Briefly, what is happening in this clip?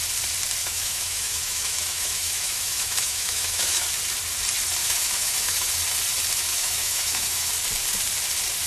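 Meat sizzling steadily over a charcoal grill, with a few light clicks.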